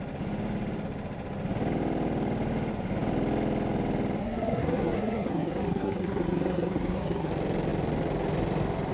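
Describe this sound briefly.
Sodi rental go-kart engines idling steadily on the grid.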